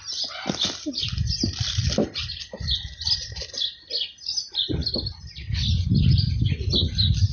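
Small birds chirping in quick, repeated short high notes, over low rustling and rumbling noise on the microphone.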